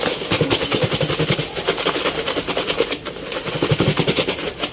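Chicken skins and dry breading mix shaken hard inside a lidded plastic ice cream tub: a rapid rattle of knocks as the pieces are thrown against the tub's walls. The rattle is strongest near the start and again about four seconds in.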